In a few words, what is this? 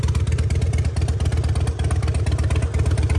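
motorcycle engine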